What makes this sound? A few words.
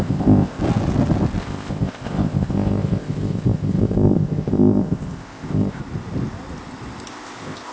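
wind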